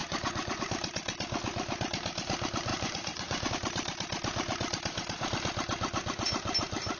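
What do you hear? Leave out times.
About 60-year-old single-cylinder Petter diesel engine running, its exhaust giving rapid, even beats. It is louder.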